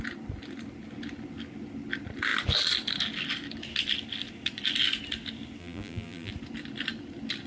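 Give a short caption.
A small die-cast Matchbox toy car being handled and rolled along a wooden board.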